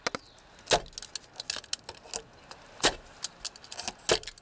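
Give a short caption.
Utility knife sawing and working through a rubber exhaust hanger, with irregular sharp clicks and scraping as the blade and knife knock against the hanger and exhaust parts.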